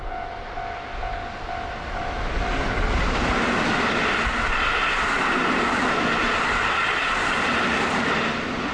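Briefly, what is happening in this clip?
Keihan electric train passing close by.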